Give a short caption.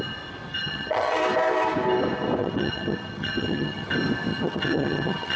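Brightline Siemens Charger passenger train sounding its air horn several times.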